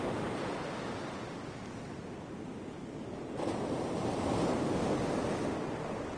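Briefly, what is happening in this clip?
Ocean surf breaking on a sandy beach, a steady wash of noise that swells and eases with the waves.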